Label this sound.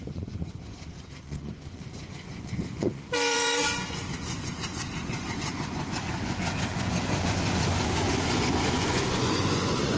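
freight train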